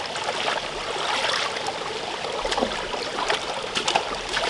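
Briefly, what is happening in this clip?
Shallow rocky stream flowing and trickling, with repeated splashing and sloshing as hands wash pig intestines in water in a metal wok.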